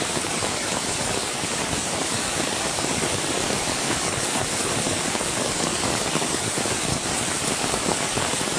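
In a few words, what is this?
rain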